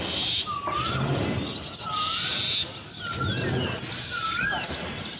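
A bird repeating a short whistled call that dips and then rises, about once a second, with fainter high chirps of other birds behind it.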